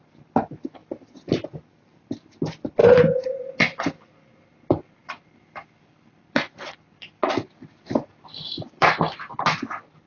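Scattered rustles and light taps from kittens playing and being handled on a play mat, with one louder knock about two and a half seconds in that rings briefly.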